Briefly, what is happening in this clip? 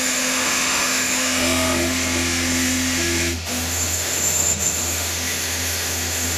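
Battery-powered Hilti rotary hammer chiselling a cable slot into a masonry wall with a flat chisel.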